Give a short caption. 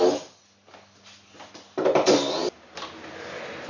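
Timber battens and OSB boarding being handled and pulled down off a wall: irregular knocks, clatters and scrapes of wood, some with a squeak.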